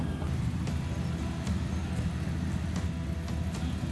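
Several motorcycle engines running together in a steady low rumble as bikes ride off one after another.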